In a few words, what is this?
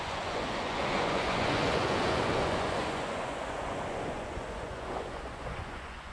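ocean surf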